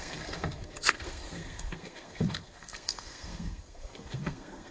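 Boat noise on a fishing boat: a steady low rumble with scattered irregular knocks and clatter.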